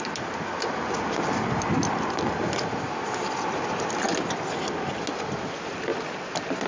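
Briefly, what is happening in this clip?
Scattered metal clicks and clinks of a ratchet, socket and hand tools knocking against the engine while valve cover bolts are worked loose.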